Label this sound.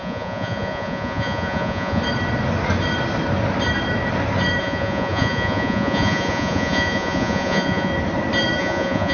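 train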